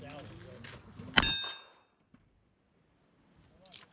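A single gunshot about one and a half seconds in, with the struck steel target ringing for about half a second after it. Low voices can be heard before the shot.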